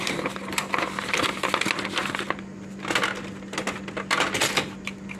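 Handling noise: paper rustling and plastic clicks and scrapes as toner cartridges are handled in the drum unit of a Brother colour laser printer, over a steady low hum.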